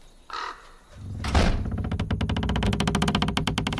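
A wooden door's bolt scraping briefly, then the door's hinges creaking loudly as it swings open, a long rasping creak whose pulses come faster toward the end.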